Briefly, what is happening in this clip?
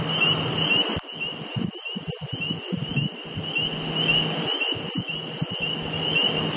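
Frogs calling.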